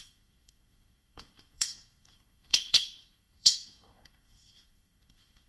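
Small hard objects handled on a workbench: four sharp clicks, the second and third close together, over a steady faint background.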